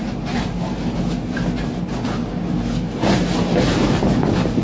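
Fabric rustling as a folded length of printed cloth is carried and handled, faint at first and louder from about three seconds in.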